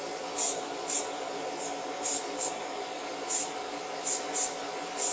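Aerosol spray paint can hissing in short bursts, about ten quick squirts, as blue paint is sprayed onto a diecast car body, over a steady motor hum.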